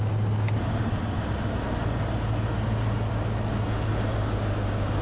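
Truck engine and road noise heard inside the cab while driving, a steady low drone under an even rushing noise.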